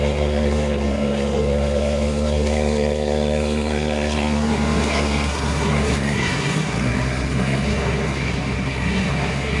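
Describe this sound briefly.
1968 Scorpion Mk 1 snowmobile's 277 Sachs single-cylinder two-stroke engine running under way, steady in pitch.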